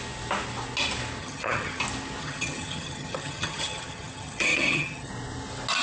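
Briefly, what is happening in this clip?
Wooden spoon stirring orange lentils and diced potatoes in a stainless steel pot, knocking sharply against the pot's sides several times.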